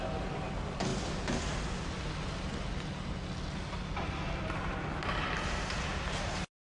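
Ice hockey rink during play: a steady low hum of the arena, with a few sharp clacks of sticks and puck, at about one second, a second and a half, and five seconds in. The sound cuts off suddenly near the end.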